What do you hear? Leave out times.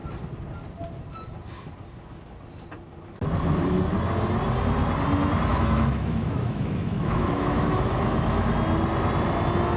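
Diesel engine of a preserved AEC double-decker bus, heard from inside the lower saloon.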